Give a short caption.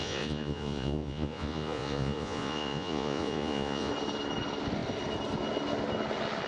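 PZL W-3A Sokol twin-turboshaft helicopter hovering and manoeuvring low: steady rotor chop with a continuous high turbine whine.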